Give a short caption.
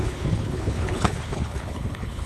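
Wind buffeting the microphone of a bicycle-riding vlogger, a steady gusting rumble over street traffic noise.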